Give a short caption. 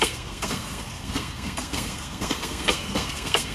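Container freight train's wagons rolling past over rail joints and points: a continuous low rumble with a dense run of wheel clicks and clunks.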